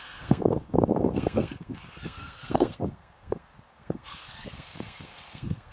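Electric drive motor and gearbox of a 1:18 HB-P1801 rock-crawler RC car whirring in spurts as it is driven over lumpy dirt, with a run of knocks and clicks about half a second in and single knocks after.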